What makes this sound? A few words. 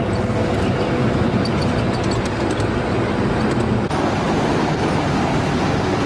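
ambient noise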